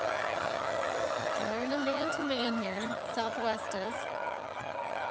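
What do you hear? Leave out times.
Basketball dribbled on a hardwood court, with repeated sharp bounces over the steady hum of a large arena crowd.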